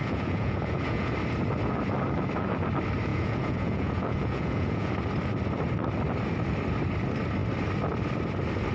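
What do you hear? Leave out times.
Steady wind rush on the microphone of a moving motorbike, with the bike running underneath.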